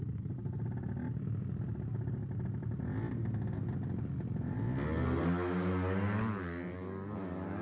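Two four-stroke racing motorcycles, a big-bore Yamaha Vega and a ported Suzuki Satria FU, running on the start line. About four and a half seconds in they launch hard, and the engines rise in pitch and drop back with each gear change as they pull away.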